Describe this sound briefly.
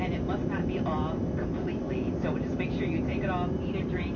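Steady cabin drone of an Embraer ERJ-135 climbing, its rear-mounted Rolls-Royce AE 3007 turbofans running at climb power close behind the seat, with a voice talking over it.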